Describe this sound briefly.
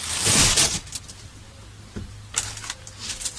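Plastic shopping bags and packaging rustling and crinkling in irregular bursts as groceries are unpacked and put away, with a few light knocks of items being set down.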